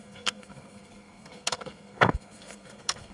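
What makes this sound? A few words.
lug wrench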